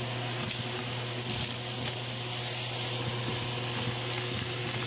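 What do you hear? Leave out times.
Bissell vacuum cleaner running steadily through its crevice tool, a steady hum with a high whine over it, sucking up fluff, confetti and gritty dirt. Small debris crunches and rattles up the hose in many quick crackles.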